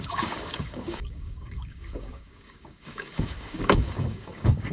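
Irregular knocks and bumps aboard a small boat over a haze of wind and water noise, with no engine running. It goes quieter for a couple of seconds about a second in, and the heaviest thumps come near the end.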